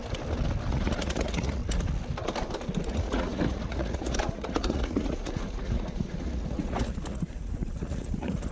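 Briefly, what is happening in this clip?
Mountain bike descending a rough dirt singletrack at speed: wind rushing over the microphone, tyres rolling over dirt and roots, and the bike rattling over bumps with frequent sharp clicks.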